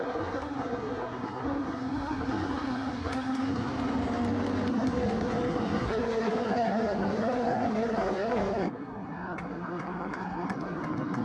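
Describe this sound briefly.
A field of SUPER GT race cars' engines running together, first as a deep, bass-heavy drone.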